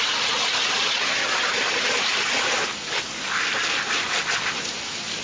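A spray of water hissing steadily onto a fish to rinse off its slime. It briefly lets up about halfway through.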